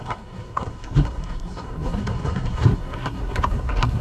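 A carriage horse's hooves clip-clopping on the road as it pulls the carriage, a string of irregular knocks over the low rumble of the moving cart.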